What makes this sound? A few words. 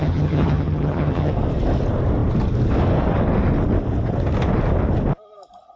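wind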